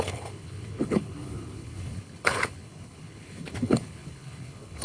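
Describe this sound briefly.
Mud-coated plastic toy vehicles being handled and set down on a hard floor.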